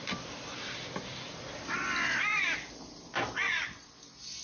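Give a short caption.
Crows cawing repeatedly, in short runs of harsh calls. A few sharp knocks come from a knife working on a wooden cutting board.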